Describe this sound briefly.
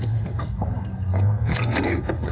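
Sterling dump truck's diesel engine idling with a low steady hum. Over it come short clicks and rattles of a metal bungee-strap hook being worked into a hole on the battery box.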